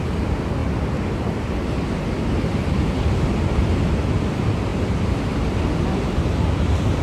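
Steady outdoor wind noise on the microphone: an even rushing hiss with a low rumble and no distinct events.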